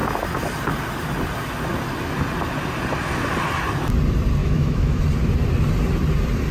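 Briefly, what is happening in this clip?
Road and engine noise inside a moving car: a steady low rumble.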